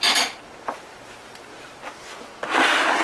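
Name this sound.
mixing bowl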